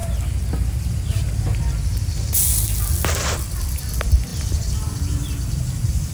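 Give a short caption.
Hot charcoal under a fish grill, with occasional faint pops over a steady low rumble.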